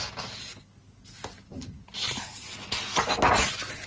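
Pages of a paperback coloring book being turned by hand: a few short paper swishes and rustles, the loudest about three and a half seconds in.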